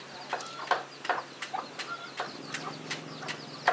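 Chickens clucking in a farmyard: short, sharp calls repeated every few tenths of a second.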